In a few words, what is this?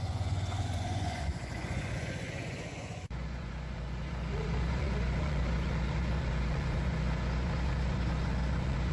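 vehicle engine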